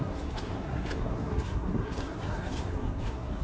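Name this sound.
wind noise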